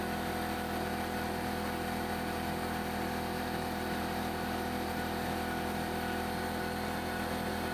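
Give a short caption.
CNC 3020 router's 800 W spindle, spinning a 0.093-inch four-flute end mill at about 20,000 rpm, facing a 1-inch round bar of 6061 aluminium. A loud, steady spindle whine mixed with the noise of the cut, unchanging throughout.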